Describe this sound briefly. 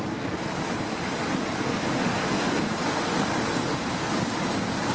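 Steady surf washing over a pipe and rocks, with wind buffeting the microphone.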